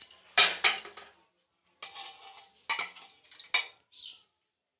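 Metal ladle and pressure-cooker lid clanking against the cooker as the lid comes off and the ladle goes into the dal, a handful of sharp clinks spread over the first four seconds.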